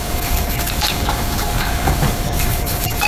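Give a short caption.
Scattered light clicks and taps as an outboard trim-tilt electric motor housing is handled and scrubbed by hand over a plastic tub of petrol, with a faint steady tone underneath.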